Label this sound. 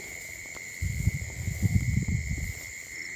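insects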